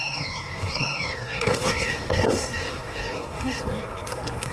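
A chorus of birds calling over and over in short, high, rising-and-falling calls, with a few sharp knocks about one and a half to two and a half seconds in.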